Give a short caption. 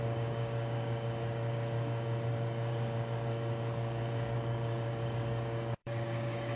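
Espresso machine humming steadily while pulling a single shot of espresso into a mug.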